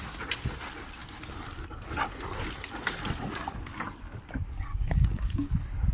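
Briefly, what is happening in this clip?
German Shepherd dogs moving about on dry twigs and forest litter: scattered rustles and crackles of paws and footsteps, busiest early on.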